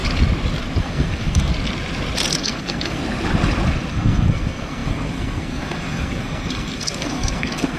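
Wind buffeting the microphone over the wash of surf on a rocky shore, with a few light clicks as rock snails are picked off the rock.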